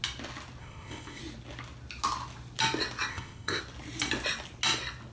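Plates and cutlery clinking on a dinner table: a scattered run of short, sharp clinks, the loudest about three seconds in and again near the end.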